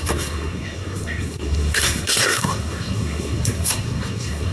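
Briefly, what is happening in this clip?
Pestle pounding garlic, red chilli and salt in a stone mortar.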